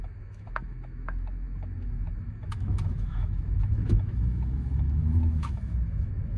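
In-cabin drone of a Ford Transit Courier driving on the road, its 1.5-litre diesel and tyres making a steady low rumble that grows louder about one and a half seconds in. A few light ticks come early, and several sharp knocks come in the middle.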